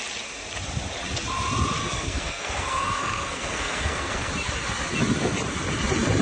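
Wind buffeting the microphone in uneven gusts, strongest in the second half. Two short, steady high tones sound about one and a half and two and a half seconds in.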